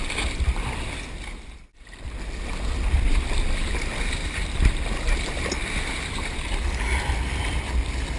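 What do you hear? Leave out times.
Water sloshing and soft paddle strokes from stand-up paddling across calm sea, under a steady low wind rumble on the camera's microphone.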